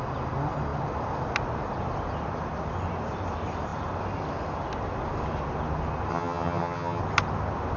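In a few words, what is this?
ambient noise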